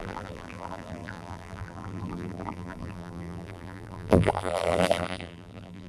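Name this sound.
water splashing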